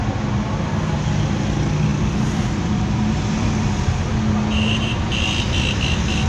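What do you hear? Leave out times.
City traffic heard from a moving vehicle: steady engine hum and road rumble.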